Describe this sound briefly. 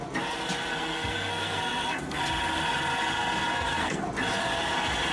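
Mimaki JV33-130 wide-format inkjet printer printing, its print-head carriage whirring steadily across the media pass after pass.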